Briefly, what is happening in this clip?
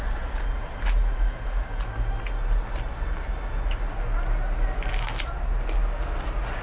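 A person eating and chewing fish and rice: scattered small mouth and food clicks.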